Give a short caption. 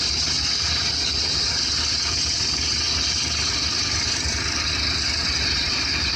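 Backhoe loader engine sound running steadily, played back through a small speaker, so it comes out thin and hissy with little low end.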